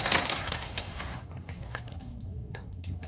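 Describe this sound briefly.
Plastic bag of shredded cheese crinkling as it is handled, in two bursts.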